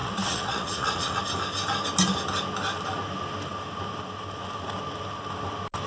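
Thickened chocolate milk-and-cornflour mixture bubbling faintly in a saucepan over a gas flame, with a few soft pops over a steady low hiss; the thick bubbling shows it has cooked to a thick consistency.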